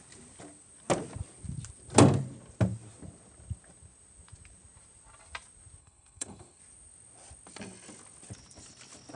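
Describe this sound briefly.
Knocks and thumps on an aluminium boat hull.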